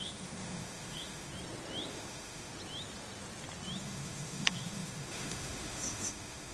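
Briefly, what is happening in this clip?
Countryside sounds.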